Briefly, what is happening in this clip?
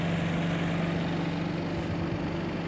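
A JCB 8040 mini excavator's diesel engine idling steadily, a low even hum.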